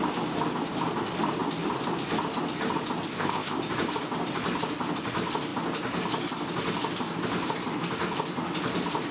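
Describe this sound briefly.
Large Peter Brotherhood multi-cylinder diesel engine running steadily at a constant speed, with a fast, even clatter.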